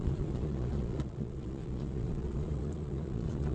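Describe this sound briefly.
Automatic car wash running: a steady, loud wash of noise from its water spray and machinery, heaviest in the low end.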